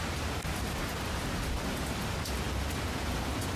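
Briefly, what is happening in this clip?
A steady soft hiss with a few faint, scattered ticks.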